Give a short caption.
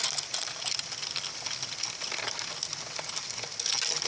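Underwater crackling and fine clicking, with a few sharper clicks now and then, as Dungeness crabs clamber over the plastic bait cups and wire mesh of a crab pot.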